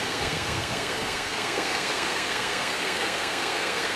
Soundscapes > Nature
Small waves on beach on a windy day
Tascam DR-60 LOM Uši Pro (pair)
beach, wave, waves, sea, shore, coast